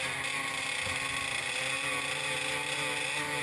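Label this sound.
dirt bike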